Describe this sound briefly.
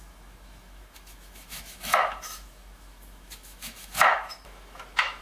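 Kitchen knife slicing lemons thin on a wooden cutting board.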